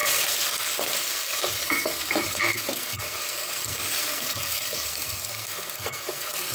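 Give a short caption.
Chopped onion and carrot sizzling in hot oil in a stainless steel pot, the soffritto frying, while a spoon stirs and knocks against the pot.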